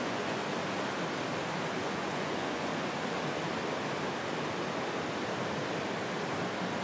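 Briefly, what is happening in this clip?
Steady rushing of flowing water, an even unbroken hiss.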